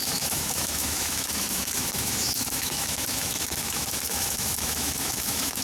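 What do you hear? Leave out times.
Rain falling, with scattered raindrops tapping irregularly on an umbrella over a steady hiss of rain.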